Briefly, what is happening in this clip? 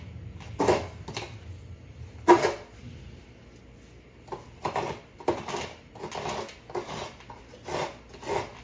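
Half coconut being scraped against the serrated blade of a traditional hand coconut grater (kudkuran), grating out the coconut meat.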